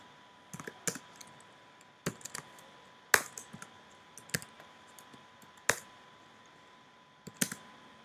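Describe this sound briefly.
Typing on a computer keyboard: irregular key clicks in quick runs separated by short pauses, over a faint steady tone.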